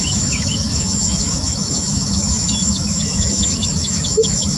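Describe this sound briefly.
Lesser coucal singing.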